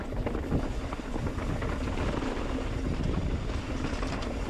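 Wind buffeting the microphone of a mountain biker descending a rocky trail, with the tyres and bike clattering over rock.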